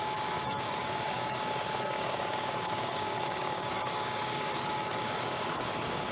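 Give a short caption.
Mi-35M attack helicopter's turboshaft engines and rotors in flight, heard from on board: a steady loud rushing noise with a high whine held at one pitch throughout.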